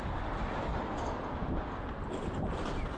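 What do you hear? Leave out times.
City street traffic with the low rumble of a passing streetcar, swelling and fading several times as vehicles go by.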